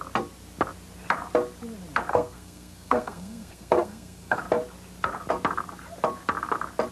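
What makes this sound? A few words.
farm animal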